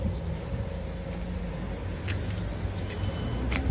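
A vehicle engine running steadily at a low pitch, with two sharp clicks in the second half and a faint short high beep near the end.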